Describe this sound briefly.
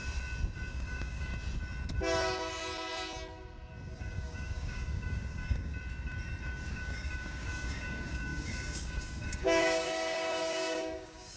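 Union Pacific diesel locomotive's air horn sounding for a grade crossing.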